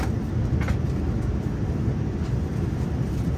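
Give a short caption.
Steady low rumble of a moving vehicle heard from inside, with a few faint clicks at irregular intervals.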